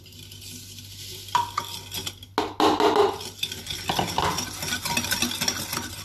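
Metal wire whisk beating eggs and sugar in a ceramic bowl: a few sharp knocks about two and a half seconds in, then rapid clattering of the wires against the bowl.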